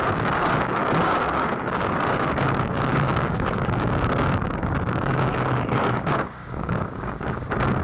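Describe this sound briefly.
Wind rushing over the microphone of a moving road vehicle, with engine noise underneath.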